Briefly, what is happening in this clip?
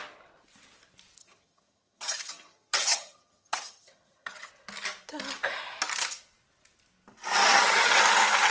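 A steel plastering spatula scraping across fresh gypsum plaster on a wall in three long strokes.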